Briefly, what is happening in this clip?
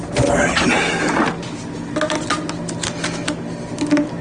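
Scattered light plastic clicks and taps as white plastic sink-drain parts are handled and a slip-joint nut is fitted onto a P-trap.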